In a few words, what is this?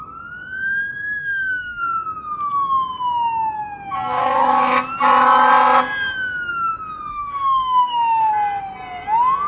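siren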